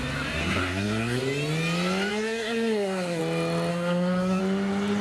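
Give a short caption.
A first-generation Mini Cooper S, with its supercharged four-cylinder, accelerates past.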